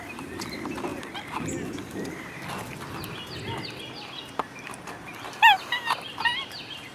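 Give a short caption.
Animal chirping calls.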